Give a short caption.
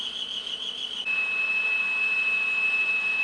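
Metal lathe turning a stainless-steel workpiece, with a steady high-pitched whine over the running machine.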